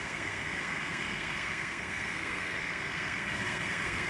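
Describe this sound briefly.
Jet airliner engines running close by as a Boeing 737 taxis past: a steady high whine over a rushing noise.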